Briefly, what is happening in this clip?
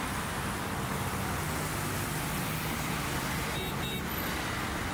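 A steady, loud roar of engine noise.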